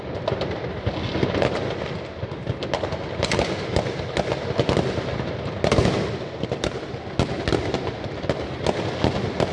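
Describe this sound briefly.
Many fireworks going off at once: a continuous din of overlapping bangs, crackles and pops with no break.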